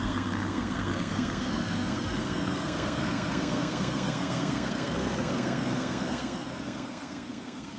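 Twin propeller engines of a Britten-Norman Islander running steadily as it taxis close by, a loud propeller drone with a low hum; it fades away over the last couple of seconds.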